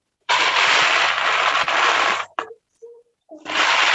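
Crackling, rustling noise in two bursts: one about two seconds long, and a second starting near the end.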